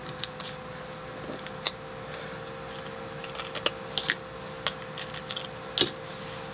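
Small crackles and clicks of adhesive foam squares and a paper sticker being peeled from their backing and handled by hand, busiest in the middle, over a steady faint hum.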